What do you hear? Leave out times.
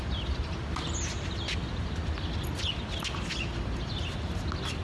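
Tennis balls struck by rackets and bouncing on a hard court during a rally: a few sharp pops.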